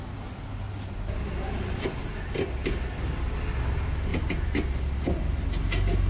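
Light metallic clicks and taps, about eight of them, as a nut is fitted by hand onto a rear suspension mounting bolt. Under them runs a steady low hum that cuts off near the end.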